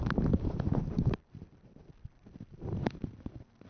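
Rumbling and knocking on a handheld phone's microphone, loud for the first second and a half and then dropping away, with one sharp click about three seconds in.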